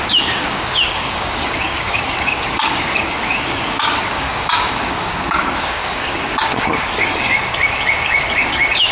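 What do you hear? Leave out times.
Wild turkeys calling: runs of short, falling high-pitched notes, with sharp clicks scattered through.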